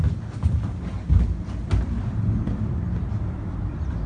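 Footsteps and handling knocks from a handheld phone carried through a sliding glass doorway, a few soft knocks over a low rumble.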